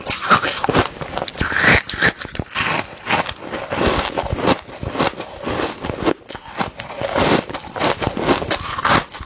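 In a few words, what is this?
ice eating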